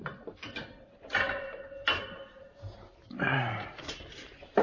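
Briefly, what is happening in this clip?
Wire-mesh cage door and its metal latch rattling and clicking as gloved hands work it, a series of sharp knocks and clinks.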